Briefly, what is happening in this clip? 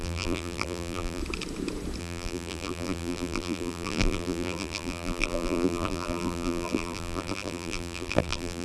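Underwater reef sound heard through a camera housing: a dense, steady crackle of small clicks over a muffled low rumble of moving water, with a few louder low swells.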